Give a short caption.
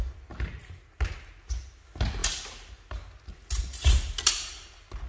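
Spadroon fencing: irregular thuds of stamping, lunging feet on a wooden sports-hall floor, mixed with sharp clacks of the steel blades meeting.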